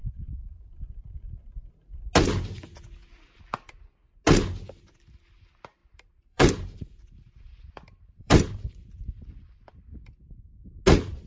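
Five shots from a suppressed .308 AR-10 semi-automatic rifle, fired one at a time about two seconds apart, each a sharp report with a short fading tail.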